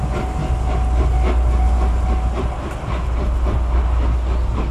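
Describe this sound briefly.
Steam locomotive (the SL Ginga's C58 tank engine) working hard up a steep grade: a run of sharp exhaust chuffs and steam hiss over a steady low rumble.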